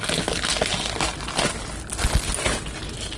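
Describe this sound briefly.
Plastic shrink wrap crinkling and crackling in irregular bursts as a shrink-wrapped stack of comic books is opened by hand.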